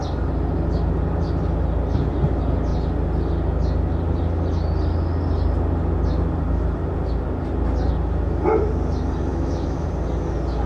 Maribor, Medvedova, Babica - friday morning lawnmovers
at exactly 10am on a friday morning in summer the neighborhood fills with the sounds of lawnmowers.
Maribor, Slovenia, 15 June 2012